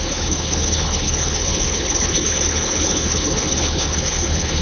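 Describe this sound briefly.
Ford Figo's Duratec petrol engine idling smoothly, its misfire cured by repair work in the cylinder head, over a steady low hum. A continuous high-pitched squeal comes from the accessory drive belt.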